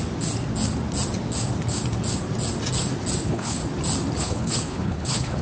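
An insect chirping steadily, short high chirps at about three a second, over a low steady rumble.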